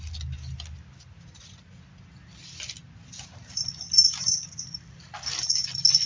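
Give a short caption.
Light clicking and clacking of a stack of small ornate frame embellishments being shuffled by hand.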